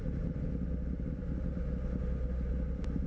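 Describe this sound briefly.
Outrigger boat's engine running steadily, a loud, dense low rumble heard close up from on board.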